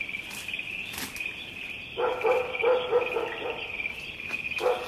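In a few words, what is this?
dog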